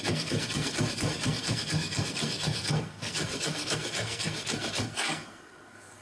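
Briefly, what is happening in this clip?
Kitchen knife finely shredding yuzu peel on a wooden cutting board.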